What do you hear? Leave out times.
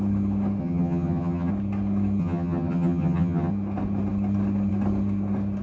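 Midea front-loading washing machine turning its drum in a wash tumble: a steady motor hum over the swish of wet laundry rolling in the drum.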